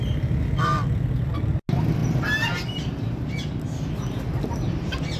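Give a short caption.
Caged domestic fowl giving short, scattered squawks and calls over a steady low background rumble.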